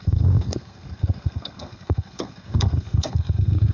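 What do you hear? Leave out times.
Scattered sharp metal clinks and knocks as hands and a spanner work at a tractor's mud-caked rear hitch and rotavator, over low rumbling that swells and fades.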